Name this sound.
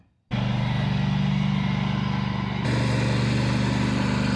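lawn tractor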